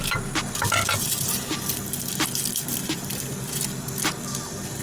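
Garlic cloves crushed under the flat of a chef's knife on a wooden cutting board, giving a few sharp cracks and knocks in the first second. Then light crackling and ticking as the papery garlic skins are rubbed and peeled off by hand.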